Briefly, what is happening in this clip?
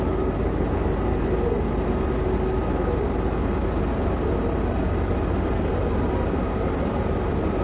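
Steady mechanical rumble with a faint hum running through it, even and unbroken.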